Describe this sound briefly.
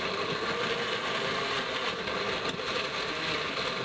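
Countertop blender running on pieces of tomato with a little water, puréeing them into a salsa.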